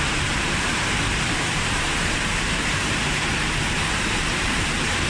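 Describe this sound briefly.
Steady wind noise on the microphone: an even rushing hiss over an uneven low rumble.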